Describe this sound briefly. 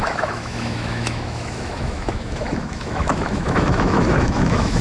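Wind buffeting the microphone over lapping water, with splashes and knocks from a plastic kayak being paddled up to the shore.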